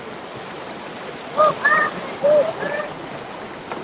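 Shallow rocky stream running steadily over a small cascade, with four or five short, high-pitched calls in a cluster from about a second and a half to three seconds in.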